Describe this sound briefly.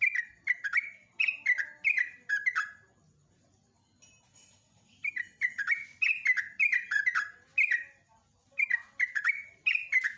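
Yellow-vented bulbul (trucuk) singing.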